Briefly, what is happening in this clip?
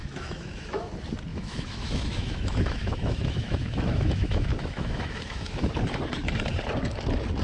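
Enduro dirt bike engine running while riding, its level swelling and easing, with heavy wind buffeting the microphone.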